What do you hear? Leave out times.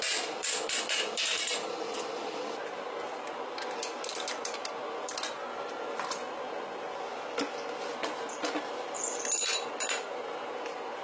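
Hand hammer striking hot steel on an anvil in quick runs of blows, with a clear ringing from the anvil, thinning to scattered taps.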